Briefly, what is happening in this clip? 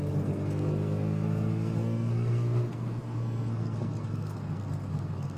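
Car engine heard from inside the cabin on a circuit lap: revving climbs in pitch under acceleration and falls back sharply a few times at gear changes or lifts for corners.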